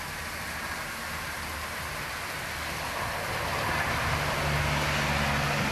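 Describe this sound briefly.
Steady hiss during a snowfall.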